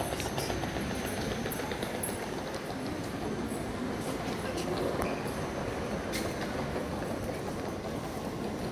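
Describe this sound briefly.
Steady hum of a busy airport terminal hall, with indistinct voices murmuring through it and a few faint clicks.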